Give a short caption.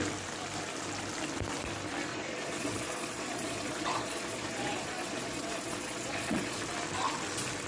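Tomato-and-meatball sauce simmering in a clay tajine, a faint steady bubbling.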